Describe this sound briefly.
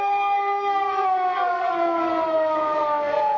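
Civil defense air-raid siren wailing.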